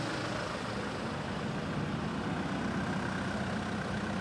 Prinzenallee, Soldiner Kiez, Wedding, Berlin - Prinzenallee - Traffic jam
Prinzenallee - Stau auf der Prinzenallee.
Prinzenallee - Traffic jam.
[I used a Hi-MD-recorder Sony MZ-NH900 with external microphone Beyerdynamic MCE 82]